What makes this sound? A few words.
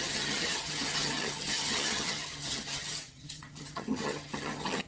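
tissue paper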